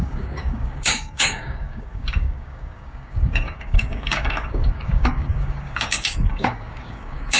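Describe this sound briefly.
Click-type torque wrench tightening a motorcycle's rear wheel bolts to 60 N·m.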